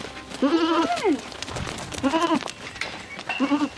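Goats bleating: three calls, the first and longest about a second in, a shorter one midway and a brief one near the end.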